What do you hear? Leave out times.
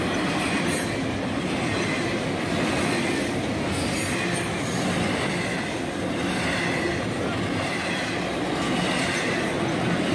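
Double-stack container freight train rolling past close by: a loud, steady rumble of steel wheels on rail.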